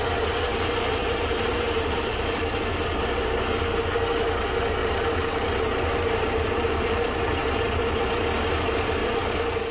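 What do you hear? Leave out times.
Mechanical battery-recycling machinery running steadily while crushed alkaline batteries are processed: a continuous machine hum with a few steady tones.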